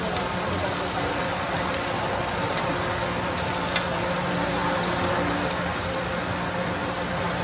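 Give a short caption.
Meat cutlets sizzling in oil on a flat-top griddle, a faint steady frying hiss with a low, even hum underneath.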